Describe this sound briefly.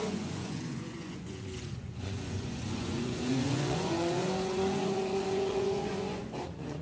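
Demolition derby cars, vans and trucks with their engines revving hard in repeated surges, pitch climbing and falling as they back up and charge.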